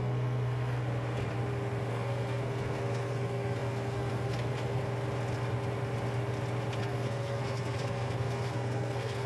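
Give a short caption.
Skid steer loader's engine running steadily while its hydraulically driven Sweepster hopper broom sweeps gravel off asphalt, with many small clicks and rattles of gravel.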